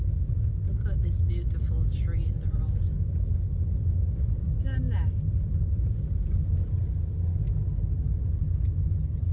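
Steady low rumble of a car driving, heard from inside the cabin.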